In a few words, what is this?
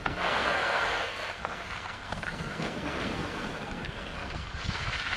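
skis on snow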